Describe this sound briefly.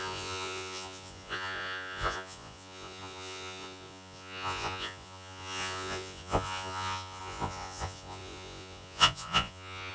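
A spoon scooping and scraping mashed potato and mince out of a metal Trangia camping pot onto a metal plate.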